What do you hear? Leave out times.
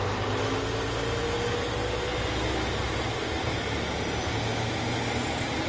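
Diesel engines of Chizu Express HOT3500-series railcars running at the station, a deep hum with an engine note that rises and falls as the throttle changes.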